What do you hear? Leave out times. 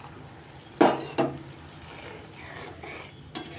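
Metal spatula scraping and knocking against a metal kadai while stirring a simmering masala gravy, over a steady low sizzle.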